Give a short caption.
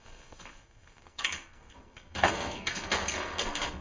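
Glass canning jars being set into a stainless steel canning pot with a wire jar rack, clinking and knocking against the metal and each other. The clatter comes in clusters.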